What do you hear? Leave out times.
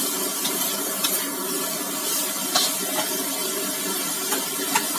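Stir-frying in a wok: a metal spatula repeatedly scrapes and knocks against the pan as fried tofu and vegetables are tossed, over a steady sizzle.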